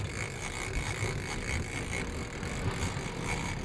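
Fishing boat's engine running steadily, with wash and wind noise.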